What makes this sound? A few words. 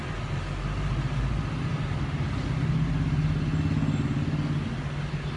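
motor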